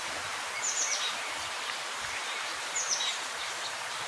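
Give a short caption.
Wild birds calling over a steady outdoor hiss.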